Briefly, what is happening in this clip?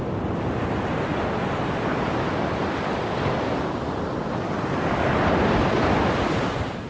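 Wind buffeting the microphone.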